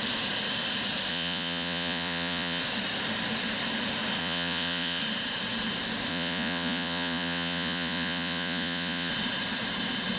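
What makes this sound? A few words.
jet engine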